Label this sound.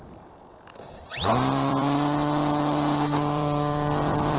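RC plane motor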